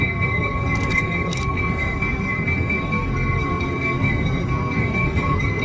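EMD GP38-2 diesel locomotive, with a 16-cylinder two-stroke engine, running at low speed as it moves toward the listener while switching cars, giving a steady diesel rumble. A steady high-pitched whine sits over it throughout, and there are two short hisses about a second in.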